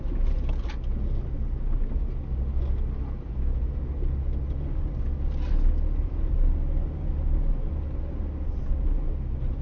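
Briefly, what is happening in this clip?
Four-wheel-drive vehicle driving slowly along a snow-covered trail: a steady low engine rumble.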